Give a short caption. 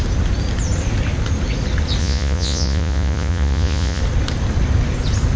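Steady low rumble of wind on the microphone, with short, high, downward-sliding bird chirps scattered through it and a few faint clicks.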